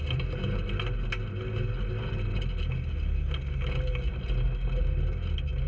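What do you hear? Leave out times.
Trailmaster 150 go-kart's 150cc single-cylinder four-stroke engine running under throttle, heard from on board as the kart drives over rough dirt. The engine note swells and dips, with scattered knocks and rattles as the kart goes over bumps.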